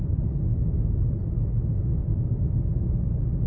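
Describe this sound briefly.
Steady low rumble of a car driving on a motorway, heard from inside the cabin.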